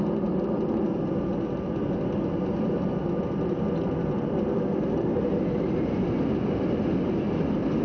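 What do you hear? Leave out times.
Airbus A319's jet engines running steadily, heard from inside the cabin at a window seat over the wing.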